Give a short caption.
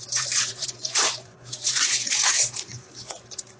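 A hockey card pack's wrapper crinkling and tearing as it is handled and ripped open, in a run of short crackly bursts, with a steady low hum underneath.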